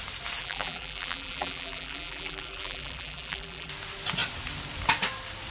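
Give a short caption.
Rice being stir-fried in a hot oiled pan with egg, bacon and char siu: a steady sizzle, with a spatula scraping and knocking against the pan many times at an irregular pace as the rice clumps are broken up.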